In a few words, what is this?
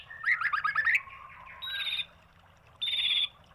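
white-rumped shama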